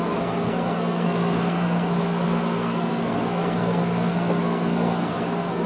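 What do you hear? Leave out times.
Electric commuter train heard from inside its driver's cab as it pulls away from a station: a steady electrical hum at one pitch.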